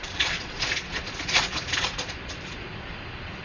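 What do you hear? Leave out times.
Foil wrapper of a Panini Optic basketball card pack crinkling and tearing as it is ripped open by hand.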